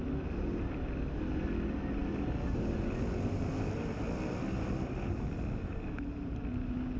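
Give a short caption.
Dirt Super Late Model race car's V8 engine running hard at racing speed, heard from inside the cockpit, its revs climbing and dropping again in repeated waves, lap after lap.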